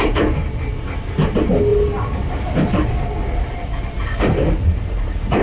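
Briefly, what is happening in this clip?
Enoshima Electric Railway train running, heard from on board.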